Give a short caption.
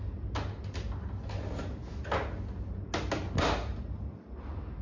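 Plastic parts of a Lloyd split air conditioner's indoor unit, its front grille and air filters, clicking and knocking as they are pressed and snapped back into place. There are about seven sharp clicks.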